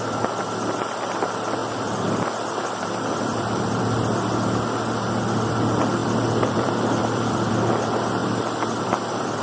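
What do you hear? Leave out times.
Airboat engine and its big air propeller running steadily with a low drone and a rush of air.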